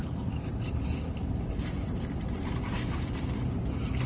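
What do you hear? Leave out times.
Low steady hum inside a vehicle cabin, with faint rustling of a paper food bag and a few soft clicks.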